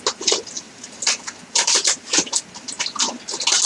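Scattered quiet clicks, taps and rustles of small objects handled on a table, coming irregularly in short clusters.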